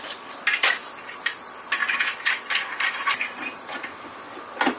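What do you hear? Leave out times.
Cabinet glue-up: scattered light clicks and knocks as a wooden top panel, a bar clamp and wooden cauls are set in place.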